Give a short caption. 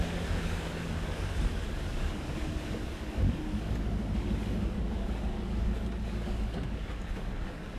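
Small motorboat's engine running steadily under way, with wind and water rushing past the hull.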